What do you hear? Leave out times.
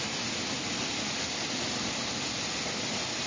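Steady rush of a waterfall close by, an even roar of falling water.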